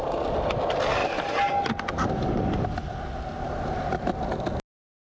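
Skateboard wheels rolling over concrete, a steady rumble with a few light clicks about two seconds in. The sound cuts out briefly near the end.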